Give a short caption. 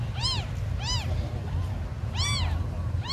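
Very young kittens mewing: about five short, high-pitched calls, each rising and falling in pitch.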